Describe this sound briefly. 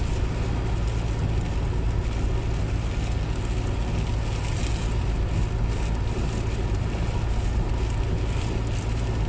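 Steady engine and tyre noise inside a moving car's cabin, driving on a wet road in the rain. The sound is a loud, even low rumble with no changes.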